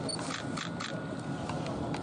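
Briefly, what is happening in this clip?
Platform sound beside a stopped electric train with its doors open.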